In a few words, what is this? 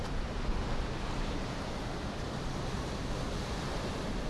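surf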